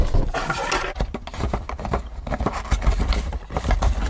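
Cardboard Funko Pop box being handled and opened: irregular scrapes and clicks of the cardboard, with low knocks as the box is turned and set down.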